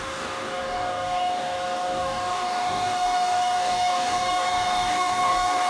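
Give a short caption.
Antminer S9 Bitcoin miner's cooling fans running at full speed: a steady rushing whine with several held tones.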